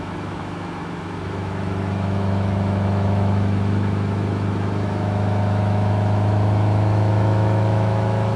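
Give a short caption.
2006 Fiat Grande Punto 1.4's four-cylinder petrol engine, heard from inside the cabin while driving.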